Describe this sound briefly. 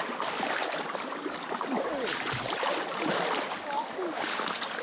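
Feet wading through a shallow, stony creek: water splashing and sloshing around the legs with each irregular step, over the steady rush of the stream.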